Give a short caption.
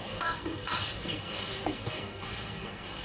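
Kitchen clatter.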